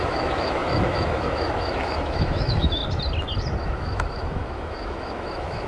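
Rumble of a container freight train fading as its last wagons move away along the track. A steady high-pitched pulse repeats about three times a second throughout, and birds chirp briefly about two and a half seconds in.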